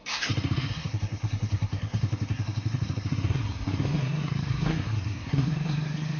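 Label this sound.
motorcycle engine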